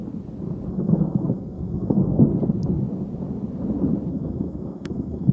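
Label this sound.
thunder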